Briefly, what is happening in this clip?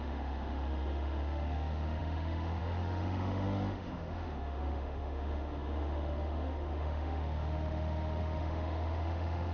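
Honda Monkey 125's single-cylinder four-stroke engine running while ridden, its note rising and falling as it speeds up and eases off.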